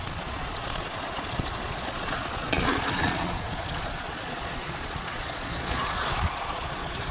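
Chicken sukka sizzling in the pot, its released juices cooked down dry on high heat, while a steel spoon stirs and lifts the pieces. A steady hiss with a few faint clicks from the spoon.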